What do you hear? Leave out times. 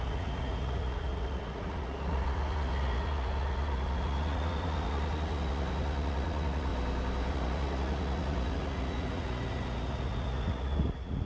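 Heavy truck's diesel engine running as the truck moves slowly, its engine note stepping up and down several times, with a faint high whine that slowly rises and falls.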